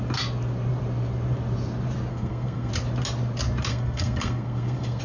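53-inch Casablanca Lanai ceiling fan running with a steady low motor hum. Sharp light clicks sound over it: two in the first half second and a cluster of about seven between three and four and a half seconds in.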